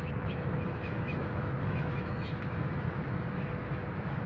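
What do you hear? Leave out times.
Outdoor ambience.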